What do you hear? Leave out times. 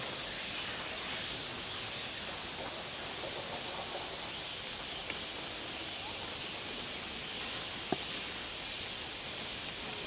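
Tropical rainforest ambience: a steady, high-pitched chorus of insects and birds, with a few faint knocks.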